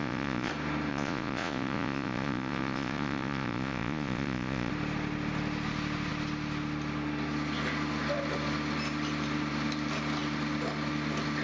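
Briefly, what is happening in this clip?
Kleemann Mobirex Evo 110 tracked impact crusher's engine running at a steady hum while the machine crawls on its tracks.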